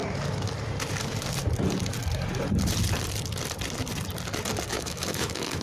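Plastic snack packet crinkling as it is handled, a run of small crackles that grows busier from about halfway through.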